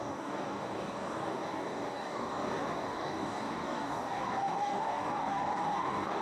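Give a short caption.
Metro train running with a steady rumble and a high electric whine.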